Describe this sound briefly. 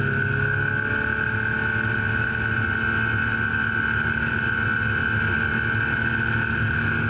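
Trophylite off-road race truck running hard at speed.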